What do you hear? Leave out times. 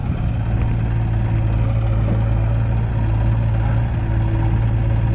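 Diesel engines of a JCB 3DX backhoe loader and a John Deere tractor running steadily, the tractor idling while the backhoe works, with a low hum. There are a few short sharp knocks as the bucket dumps soil into the tractor's trolley.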